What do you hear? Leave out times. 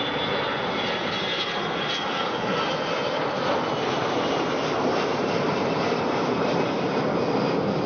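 Airbus A320-family twin-jet airliner climbing out after takeoff: a steady, loud jet roar.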